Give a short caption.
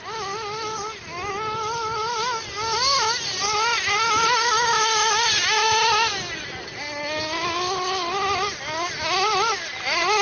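GS Racing Storm Evo nitro RC buggy's 3.5 cc (.21) two-stroke glow engine running on 16% nitro fuel, its high-pitched note rising and falling with the throttle as the buggy drives.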